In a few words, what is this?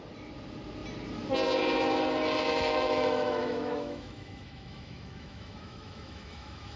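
train horn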